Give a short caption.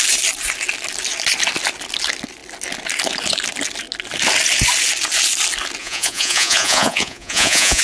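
Foil hockey card pack wrappers being torn open and crumpled by hand, in repeated bursts of crinkling, with sharp clicks in between.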